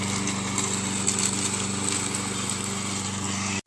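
Walk-behind gasoline lawn mower engine running steadily at speed with a fast, even pulse, cutting off abruptly near the end.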